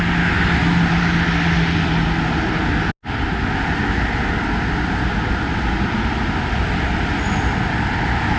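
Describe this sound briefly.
Steady roar of road traffic on a busy city avenue.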